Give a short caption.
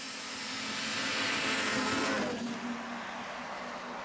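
Snowmobile engines passing one after another.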